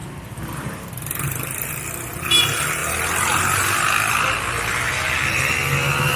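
Street traffic: a motor vehicle running close by, its noise building from about half a second in and staying loud, with a brief sharp sound about halfway through.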